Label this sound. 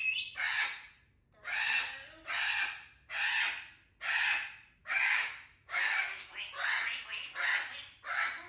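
parrot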